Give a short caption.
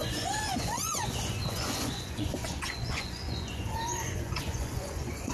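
Rhesus macaques giving a few short squeaky calls that rise and fall in pitch, among the rustling and knocking of a cardboard box of boiled potatoes they are grabbing from.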